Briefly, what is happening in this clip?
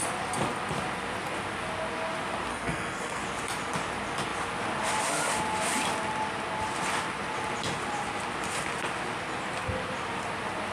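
Handling noise from unpacking a Yunteng tripod: cardboard box and black carry bag rustling and scraping.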